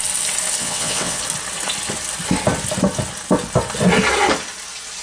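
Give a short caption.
Hot fat sizzling around a turkey in a preheated cast iron Dutch oven.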